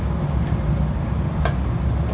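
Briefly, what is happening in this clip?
Steady low rumble inside the passenger saloon of a Class 170 Turbostar diesel multiple unit, from its underfloor diesel engines and running gear.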